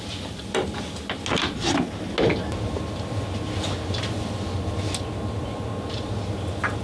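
A door being opened: a handful of knocks and clatters in the first two and a half seconds, then a steady low hum with a few faint ticks.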